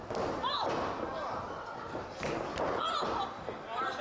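Three sharp thuds of wrestlers' impacts on the wrestling ring, one near the start and two close together past the middle, among shouting voices.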